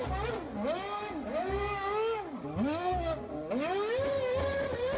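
Red Bull Formula 1 car's engine revving hard while it spins donuts, its pitch rising and falling over and over, roughly once or twice a second.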